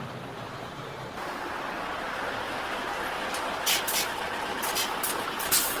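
Coach bus pulling in to the stop, its engine noise growing louder as it nears. In the second half there are several short, sharp hisses of air from its air brakes.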